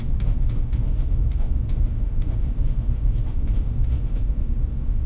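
A steady low rumble that also runs under the narration, with faint light ticks of a stylus writing on a tablet.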